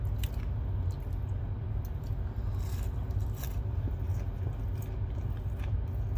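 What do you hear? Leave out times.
Close-up chewing of a breaded, fried chicken tender, with scattered crisp crackles and clicks from the mouth, over a steady low rumble.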